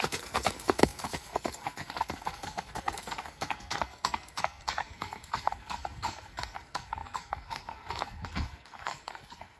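Horses' hooves clip-clopping on a hard gravel track, a quick, even run of sharp hoofbeats, several a second, from more than one horse.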